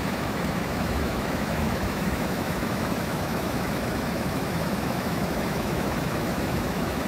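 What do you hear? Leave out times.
Shallow stream running over rocks.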